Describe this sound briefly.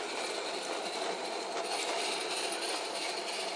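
Small live-steam 0-4-0 garden-railway locomotive running with a train of model goods wagons: steady steam hiss and exhaust mixed with the rolling of the small wagon wheels on the track.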